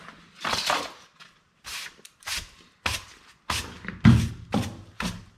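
Push broom sweeping a concrete door sill in short, quick strokes, roughly eight of them about half a second apart, one with a heavier knock.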